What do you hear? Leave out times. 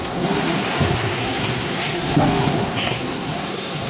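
Forging-shop machinery around a closed-die forging hammer running with a steady hiss and a constant hum, with no hammer blows.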